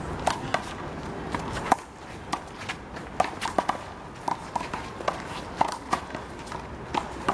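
Handball rally: a small rubber handball smacked by players' hands and slapping off the concrete wall and court, heard as many sharp, irregular smacks.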